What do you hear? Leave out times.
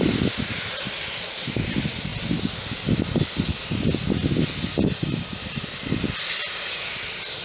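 SNCF 140 C 314 2-8-0 steam locomotive approaching slowly, steam hissing steadily from the front of the engine where the cylinder cocks vent, with soft irregular low thumps underneath.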